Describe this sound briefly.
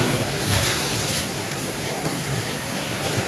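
Sea surf washing in and breaking over rocks, a continuous rush of foaming water that swells louder a few times as bigger waves come in.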